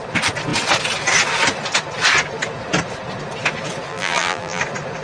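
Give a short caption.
Irregular clicks and light knocks of shoe-rack panels and their corner connectors being handled and pushed together during assembly, with some brief rustling between them.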